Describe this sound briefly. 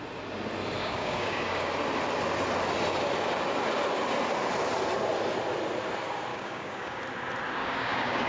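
Diesel locomotive passing with its train, the engine running loudly along with the noise of the wheels on the rails.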